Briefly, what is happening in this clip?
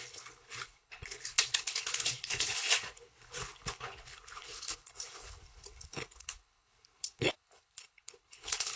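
Hands stretching, squeezing and kneading a large crunchy slime packed with foam beads: wet squishing and crunching in irregular bursts, with brief pauses between handfuls.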